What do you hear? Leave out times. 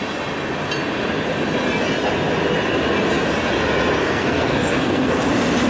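Freight cars of a long, heavy mixed-freight train rolling slowly past close by, steel wheels clicking steadily over the rail joints. The cars are a mix of flatcars, boxcars, covered hoppers and tank cars, with the train working slowly upgrade.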